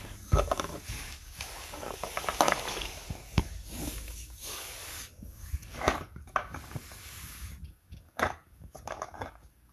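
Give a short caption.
Border collie chewing a dried pig ear treat: irregular crunches and clicks of bites on the hard chew.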